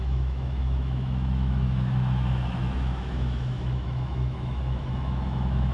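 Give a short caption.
CrossCountry Class 221 Super Voyager diesel-electric multiple unit passing through the platform, its underfloor Cummins diesel engines giving a steady low drone over wheel and rail noise.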